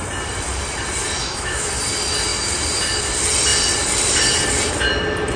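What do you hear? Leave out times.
Amtrak Acela Express electric trainset approaching and passing.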